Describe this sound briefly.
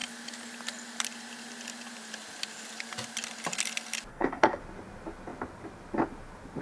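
Scattered clicks and knocks of hands screwing rear-view mirrors back onto an electric scooter's handlebars.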